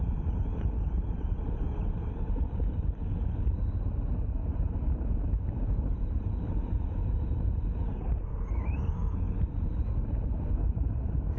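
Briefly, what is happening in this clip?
RC car heard from a camera mounted on it: a steady rumble of its motor and knobby tyres running over grass and leaves.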